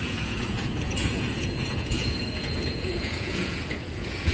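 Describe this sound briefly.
A train running on the rails, a steady noisy rumble with a few sharp knocks.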